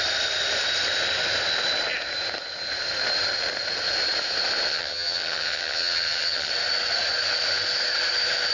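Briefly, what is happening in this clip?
Open-top ride vehicle running at speed: wind rushing over the microphone.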